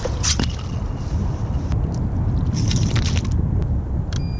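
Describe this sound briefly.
Ice chisel chopping through thin, slushy ice.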